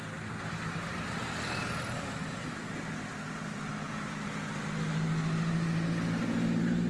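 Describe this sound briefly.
Traffic on a wet road: a steady hiss of tyres on wet asphalt.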